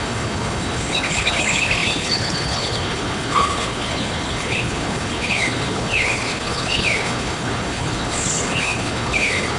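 Wild birds singing over a steady background hiss: a brief trill about one and a half seconds in, then short downward-slurring whistles repeated roughly once a second through the second half.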